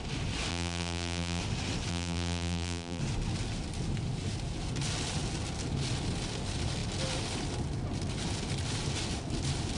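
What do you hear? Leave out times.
Heavy downpour pelting the windshield and roof of a moving car, heard from inside the cabin as a loud, steady rush of rain.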